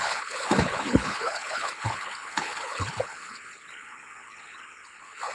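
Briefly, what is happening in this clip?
Water splashing and sloshing as people wade through a shallow river.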